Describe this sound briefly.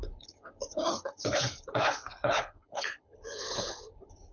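Close-up eating sounds: wet mouth smacks, clicks and chewing throughout. Drinking and slurping from a paper noodle cup.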